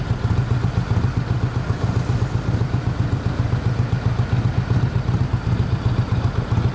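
Yamaha XV1700AS Road Star's big V-twin engine idling steadily with an even, lumpy beat.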